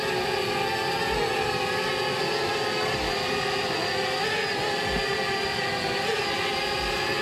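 Parrot Bebop 2 quadcopter hovering close by: a steady, high whine from its four electric motors and propellers, with small pitch wobbles as it holds and shifts position.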